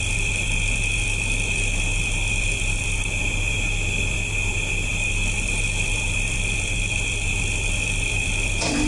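Steady mechanical and electrical hum inside a 1989 KONE traction elevator car, a low hum with faint high-pitched whines over it. About eight and a half seconds in comes a short mechanical clunk and rumble from the lift equipment.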